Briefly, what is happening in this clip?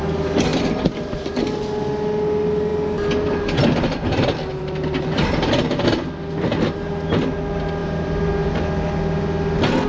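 Takeuchi TB260 mini excavator digging a trench in rocky soil. Its diesel engine runs steadily under a held whine, with frequent sharp clanks and scrapes as the bucket strikes and drags through rock.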